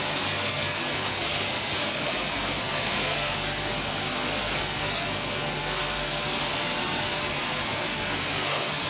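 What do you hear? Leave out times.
Dog food production line machinery running in the plant.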